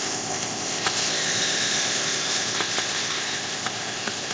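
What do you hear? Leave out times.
Spinach, green chillies and dried red chillies sizzling in hot oil while a spatula stirs them in a pan. A few light spatula clicks come first.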